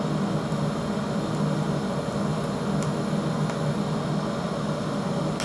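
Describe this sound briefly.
TIG welding arc burning steadily with a constant hum and hiss as Hastelloy filler rod is fed into cut-out cracks on a preheated, red-hot cast heat-resistant steel turbine blade.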